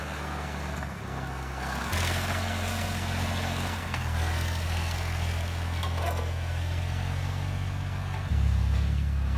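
Ural timber truck's diesel engine running under load as it drives through deep mud: a steady low drone that gets louder about two seconds in and again near the end.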